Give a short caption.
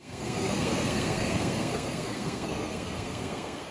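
Surf breaking and washing up over a shingle beach.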